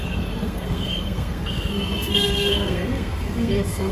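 Busy market street ambience: a steady low rumble of traffic with background voices, and a brief high-pitched tone about a second in and again around two seconds in, like a vehicle horn.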